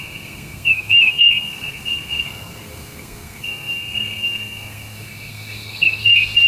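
Songbirds singing: a thin, steady high trill throughout, with two louder bursts of quick chirping notes, about a second in and again about six seconds in.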